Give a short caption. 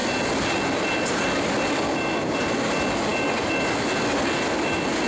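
Enclosed autorack freight cars rolling steadily past close by: a constant loud rumble of steel wheels on rail with a faint clickety-clack. A thin, steady high whine runs over it.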